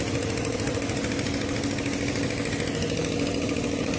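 A machine running with a steady, rapid rattle over a low hum.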